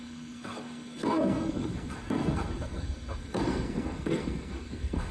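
Tennis ball struck by rackets and bouncing on an indoor court during a rally: about five sharp pops, the first and loudest about a second in, each with a short echo from the hall.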